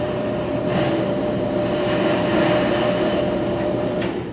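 Ammco bench brake lathe running steadily on a brake rotor with a machine hum and a steady whine; the sound drops away near the end.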